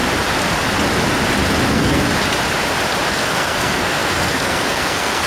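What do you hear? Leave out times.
Heavy rain pelting a corrugated sheet roof, a dense steady hiss of drops.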